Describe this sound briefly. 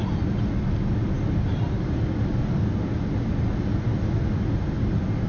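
Boeing 777-300 cabin noise while taxiing: a steady low rumble of the engines and airframe.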